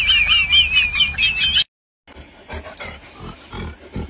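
Small white fluffy puppy howling in a high, rapidly wavering tone for about two seconds, then cutting off suddenly. After that, a large black dog makes a few soft, short, low sounds.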